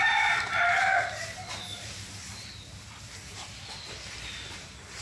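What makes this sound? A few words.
rooster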